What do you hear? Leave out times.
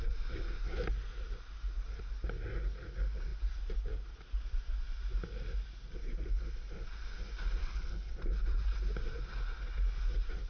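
Wind buffeting a skier's action-camera microphone while skiing downhill: a gusty low rumble. Skis hiss and scrape over soft, slushy snow.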